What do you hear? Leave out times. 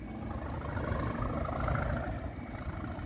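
Colas Rail Class 37 diesel-electric locomotive passing through under power, its English Electric diesel engine running loud and low.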